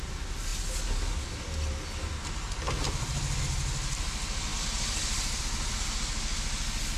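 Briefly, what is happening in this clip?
Heavy truck driving on the road, heard from inside the cab: the diesel engine gives a steady low rumble under the tyre and road noise.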